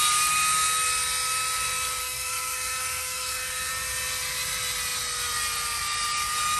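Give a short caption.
Makita electric die grinder running at high speed with a steady whine, its bit carving into the wood of a fig bonsai trunk.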